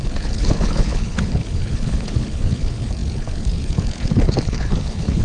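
Mountain bike riding fast down a dirt forest trail: a steady low rumble of tyres on dirt and wind buffeting the microphone, with scattered clicks and knocks.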